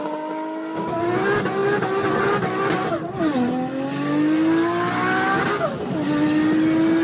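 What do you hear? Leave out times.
Nissan Skyline R34's turbocharged straight-six accelerating hard through the gears: the engine note climbs, drops sharply at each of several upshifts, and climbs again.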